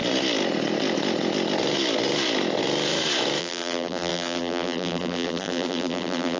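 Two-stroke chainsaw running at an uneven idle, its engine pitch wavering up and down.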